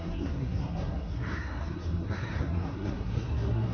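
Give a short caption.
Crows cawing several times, short separate calls, over a steady low background rumble.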